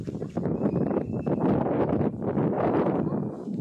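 Wind rushing over the microphone in uneven gusts, with a rustle of grass and crop leaves.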